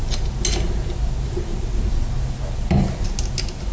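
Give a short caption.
Light metallic clicks and taps of small machine parts, a threaded block and screws, being handled and fitted onto an aluminium bar by hand.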